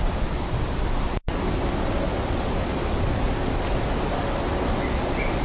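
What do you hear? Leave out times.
Loud, steady wind noise on the microphone.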